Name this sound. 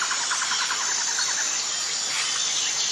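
songbird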